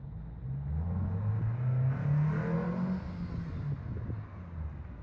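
MG ZR with an aftermarket exhaust and custom air filter accelerating past, its engine note climbing from about half a second in and loudest about two and a half seconds in, then dropping in pitch and fading as the car moves away.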